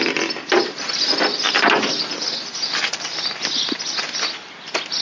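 A few scattered clicks and knocks over a quiet outdoor background, the loudest about one and a half seconds in.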